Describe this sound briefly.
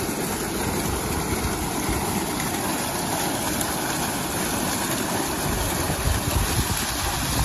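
A fountain's foaming water jets splashing steadily into their basin, a constant rush of falling water.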